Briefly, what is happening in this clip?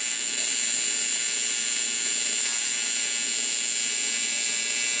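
AC TIG welding arc on aluminum, at up to 148 amps under foot-pedal control, making a steady, even buzz as a horizontal fillet weld is laid with 4043 filler rod.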